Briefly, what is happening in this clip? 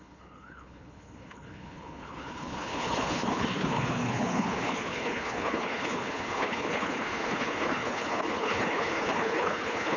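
A diesel-hauled train passes on the rails.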